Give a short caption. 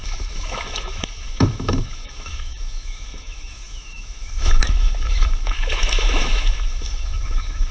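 A hooked bass splashing and thrashing at the surface beside a kayak while it is fought to the boat, with water sloshing against the hull.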